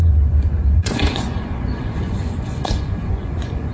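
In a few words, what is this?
sticks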